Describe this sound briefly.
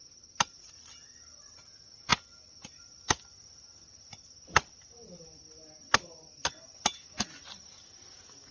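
Sharp chopping strikes at irregular intervals, about twenty of them, over a steady high-pitched insect drone.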